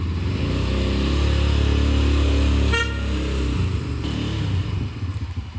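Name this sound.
motorcycle engine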